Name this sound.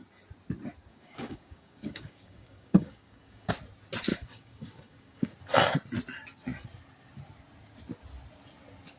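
footsteps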